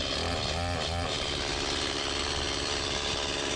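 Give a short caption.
Small petrol engine running fast.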